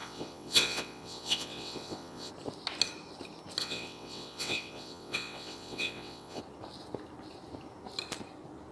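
Metal fork and spoon scraping and clinking against a ceramic plate while mixing rice, with irregular sharp clinks about one or two a second, each ringing briefly.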